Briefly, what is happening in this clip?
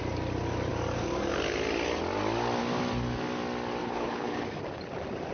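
Polaris RZR side-by-side's engine running under way, holding a steady pitch for stretches and revving up with the throttle several times, with road and wind noise over it.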